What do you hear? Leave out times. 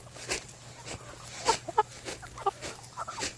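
A flock of chickens clucking all around, many short overlapping clucks throughout, with scattered sharp thumps louder than the birds.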